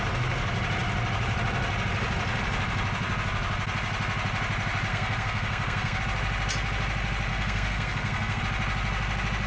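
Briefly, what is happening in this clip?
Woodland Mills HM130 portable bandsaw mill running: its gas engine runs steadily while the band blade saws through a log.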